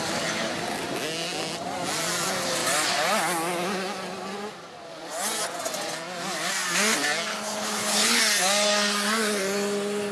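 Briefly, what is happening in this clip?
Small two-stroke youth motocross bikes revving hard on a dirt track, the buzzing engine note rising and dropping over and over as the riders shift gears and back off.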